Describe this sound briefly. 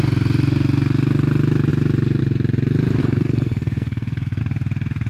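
Quad bike (ATV) engines running and revving as the quads ride over dirt.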